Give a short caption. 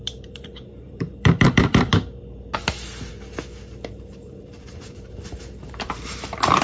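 Wooden spoons tapping and knocking against a ceramic bowl and condiment squeeze bottles being handled and squeezed: a series of separate clicks and knocks.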